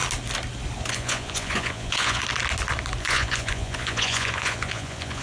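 Crinkling and rustling of a small toy blind-bag packet being handled and torn open, in quick irregular crackles that grow busiest about two to three seconds in.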